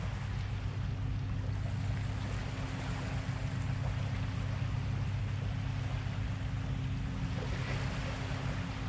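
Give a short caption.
Small waves lapping gently on a shallow sandy shore.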